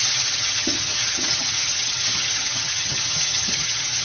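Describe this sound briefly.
Chicken pieces sizzling steadily in spice paste in a ceramic-coated frying pan, with a spatula stirring and scraping against the pan in small clicks.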